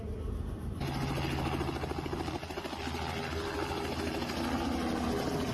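Light helicopter running close by as it lifts off and hovers low: the steady beat of the rotor over engine noise. About a second in, the sound switches abruptly from the muffled drone heard inside the cabin.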